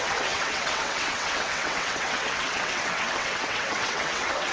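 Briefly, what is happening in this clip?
Audience applauding steadily, loud and dense.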